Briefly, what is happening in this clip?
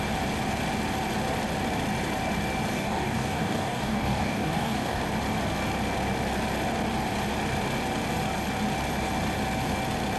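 MD 902 Explorer air ambulance helicopter running on the ground with its rotor turning, before lift-off: a steady, even turbine whine with several high steady tones over the rotor and engine noise, unchanging throughout.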